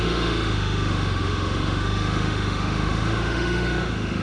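A Jawa 42 Bobber motorcycle's single-cylinder engine running steadily while the bike is ridden, easing off slightly about four seconds in.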